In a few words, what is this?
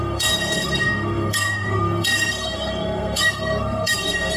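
train bell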